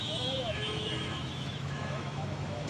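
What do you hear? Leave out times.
A vehicle horn held in two long, steady blasts.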